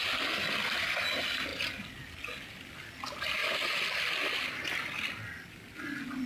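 A hooked barracuda thrashing at the water's surface, splashing in three bursts: one right at the start, one about three and a half seconds in and one near the end. A low steady hum joins near the end.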